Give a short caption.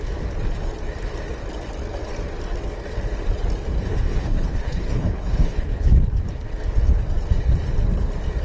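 Wind buffeting the microphone and road rumble from a bicycle being ridden, a low uneven rumble that swells and eases, with a couple of brief sharp clicks.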